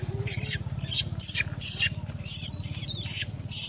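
Young long-tailed macaque squealing over and over: short high-pitched cries, about two or three a second, several rising and falling in pitch. A steady low hum runs underneath.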